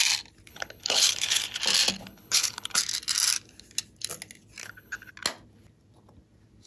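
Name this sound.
packaging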